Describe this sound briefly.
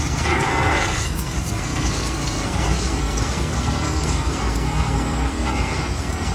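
Oxy-acetylene welding torch flame hissing steadily as it welds a patch over rusted-through sheet steel on a car's wheel arch.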